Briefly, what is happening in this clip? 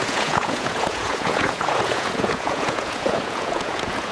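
Heavy rain falling on a shallow river, a steady hiss dotted with many small sharp drop ticks, over the rush of the current.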